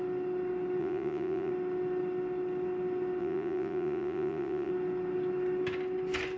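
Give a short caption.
Countertop air fryer running: a steady electric hum with one constant pitched tone over the fan's rushing noise.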